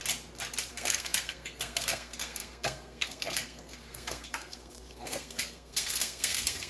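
Gloved hands rubbing yellow mustard into raw baby back ribs on a sheet of aluminium foil: quiet, irregular crinkles of the foil and soft wet rubbing.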